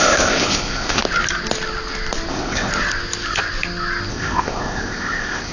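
Harsh, crow-like calls repeating over a steady high insect drone, with sharp snaps of twigs and leaves underfoot.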